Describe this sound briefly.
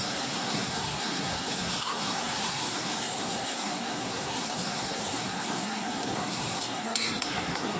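Paneer gravy sizzling steadily in a steel pan over a gas burner, with a steel ladle clinking against the pan now and then as it is stirred.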